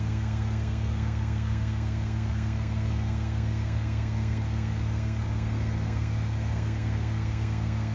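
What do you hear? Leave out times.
Cessna 180's Continental O-470 six-cylinder engine and propeller droning steadily, heard inside the cabin in flight.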